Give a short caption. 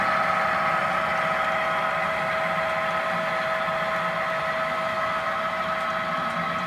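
Model railroad diesel locomotive running past with its train of freight cars.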